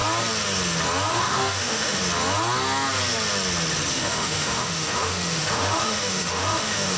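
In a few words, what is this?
grass trimmer engine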